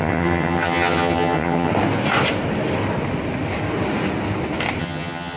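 Cardboard laptop box being handled and turned over: a few light taps and scrapes, the sharpest about one and a half seconds in, over a steady low background hum.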